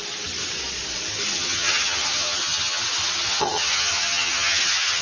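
Marinated sliced lamb sizzling steadily on a hot flat iron griddle plate as chopsticks stir and spread it, with one short click about three and a half seconds in.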